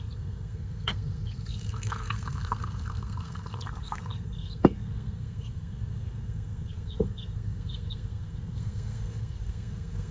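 Tea poured from a small ceramic teapot into a cup for about two and a half seconds, with a few light clinks of porcelain on the table; the sharpest clink comes just after the pour ends. Faint bird chirps sound in the background.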